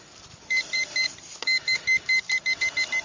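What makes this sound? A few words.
pinpointer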